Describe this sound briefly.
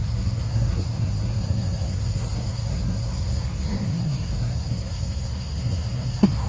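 A steady, high-pitched drone of insects calling without a break, over a low background rumble.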